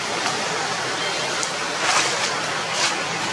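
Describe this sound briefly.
Steady outdoor background hiss.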